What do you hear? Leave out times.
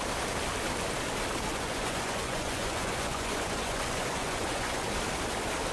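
A steady, even rushing noise that does not change, with no separate events or tones in it.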